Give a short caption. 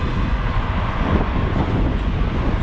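City traffic noise with a steady rumble of wind on the microphone, heard from a moving bicycle.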